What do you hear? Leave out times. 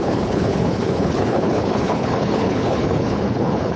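Steady wind buffeting the microphone over the drone of an open motor launch running under way, with water rushing past the hull.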